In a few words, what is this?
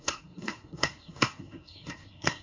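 chopping and frying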